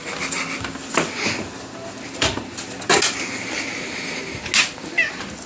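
Sharp clicks and taps of a small fetch toy and a cat on a hardwood floor during play, about four of them spread over a few seconds, the loudest near the end.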